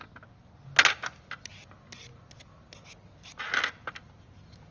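Small kitchen knife peeling a raw potato by hand: sharp scrapes of the blade through the skin, the loudest about a second in and another near four seconds, with light clicks and ticks between.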